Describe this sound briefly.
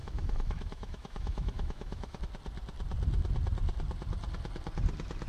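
Strong wind buffeting the microphone: a rough, gusting low rumble with a fast flutter.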